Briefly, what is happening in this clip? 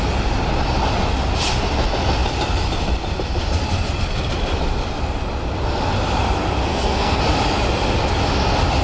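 Double-stack intermodal freight train passing close by.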